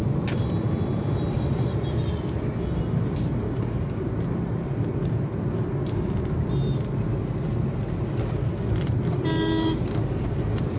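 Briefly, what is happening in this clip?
Steady engine and road rumble of a moving car heard from inside its cabin.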